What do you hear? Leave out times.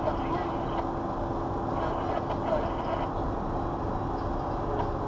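Vehicle engine and tyre drone heard from inside the cabin at highway speed while overtaking a road train.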